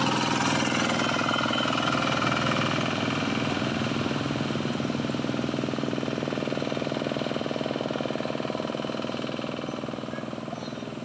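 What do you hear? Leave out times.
A motor vehicle driving past.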